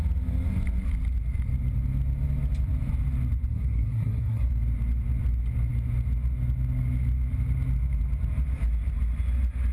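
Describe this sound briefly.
Nissan 200SX drift car's engine heard from inside the cabin, revving up and falling back again and again as it is driven hard.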